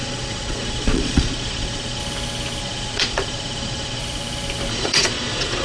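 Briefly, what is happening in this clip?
Sharp VCR's tape-loading mechanism running with the lid off.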